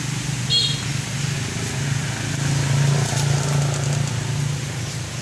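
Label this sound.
engine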